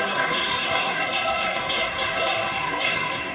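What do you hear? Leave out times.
Air horn of Iowa Interstate GP38-2 locomotive 712 sounding a sequence of long blasts with a couple of short ones, blowing for grade crossings.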